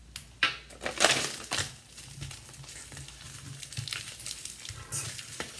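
Plastic packaging around a plaster dig brick crinkling and rustling as it is handled and pulled open, with a few sharp clicks.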